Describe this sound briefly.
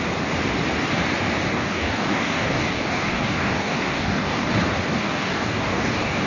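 Fast river rushing through whitewater rapids, a steady, unbroken wash of churning water.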